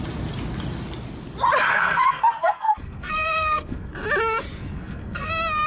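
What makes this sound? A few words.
dog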